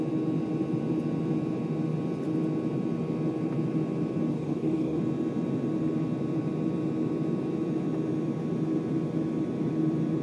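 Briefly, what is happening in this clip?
Cabin noise of a Boeing 737-900 climbing after takeoff, heard from a window seat beside the engine. Its CFM56-7B turbofans make a steady low rumble with several faint, steady whining tones above it.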